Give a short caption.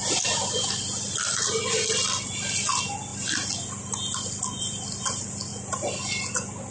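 A person chewing crunchy food, fried pork skin with green banana, close to the microphone.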